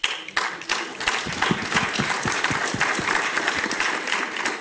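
Audience applauding: the clapping starts at once, holds steady and begins to thin out near the end.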